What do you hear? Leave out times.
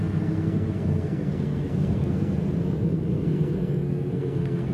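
Several superbike racing motorcycles running steadily at part throttle as they ride slowly past.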